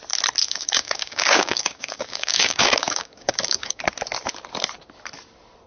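Trading cards being slid and shuffled through the hands: a quick run of dry papery rasps and crinkles of card stock against card stock, loudest about one and a half and two and a half seconds in, stopping shortly before the end.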